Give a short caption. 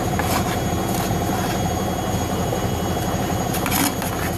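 Whirlpool FL 5065 front-loading washing machine in its spin cycle, drum spinning with snow inside: a steady motor and drum hum with several held tones.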